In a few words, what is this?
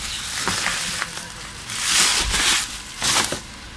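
bubble wrap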